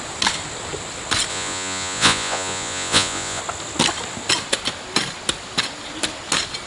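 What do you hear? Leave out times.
A hoe chopping into garden soil.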